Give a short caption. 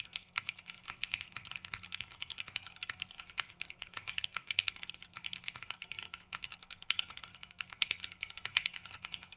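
Continuous typing on a JJW Derivative R1 custom mechanical keyboard.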